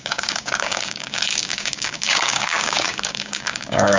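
Gold foil wrapper of a 1996 Pinnacle Select football card pack crinkling as it is handled and torn open, louder a little past halfway through.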